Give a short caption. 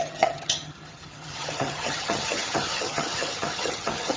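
A spoon knocks and scrapes ground onion-tomato paste out of a steel mixer jar into a hot kadai.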